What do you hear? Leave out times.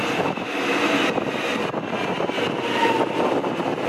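Alstom X'trapolis electric train arriving and slowing at the platform, its traction motors whining in a slowly falling pitch over the rumble of the wheels. It grows louder as the carriages draw alongside.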